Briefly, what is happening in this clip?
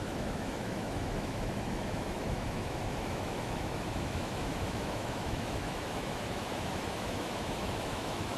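Sea surf breaking steadily on a sandy beach: a continuous, even rush of waves with no single crash standing out.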